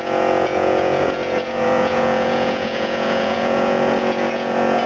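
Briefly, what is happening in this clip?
Screw counting and packaging machine running: a steady mechanical hum with many short clicks and knocks from the working cycle.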